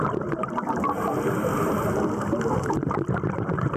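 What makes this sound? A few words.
underwater ambience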